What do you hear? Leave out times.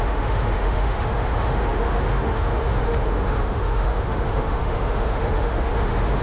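Steady wind rush and road noise from riding a road bike through a long road tunnel, with a constant low rumble and a faint steady hum, echoing off the tunnel walls.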